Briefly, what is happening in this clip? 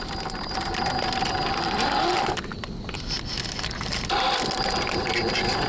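Electric motor and gearbox of a 1/10-scale RC4WD Land Cruiser FJ45 rock crawler whining as it crawls, with dirt and small stones crackling under the tyres.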